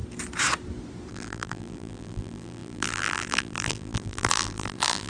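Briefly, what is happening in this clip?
Plastic Blu-ray case being handled: a few sharp snapping clicks as the case is opened and shut.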